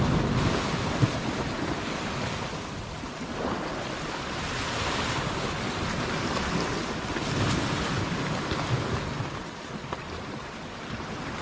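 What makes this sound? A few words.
sea waves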